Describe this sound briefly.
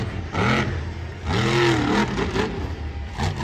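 Monster truck engines, supercharged V8s, revving hard over and over. Their pitch repeatedly climbs and falls as the trucks accelerate and ease off over the dirt jumps.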